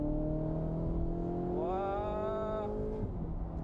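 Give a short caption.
Ferrari 488 GTB's twin-turbo V8 with an aftermarket exhaust, heard from inside the cabin, pulling in gear with its pitch rising slowly.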